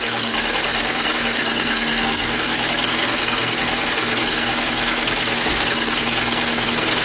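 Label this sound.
car engine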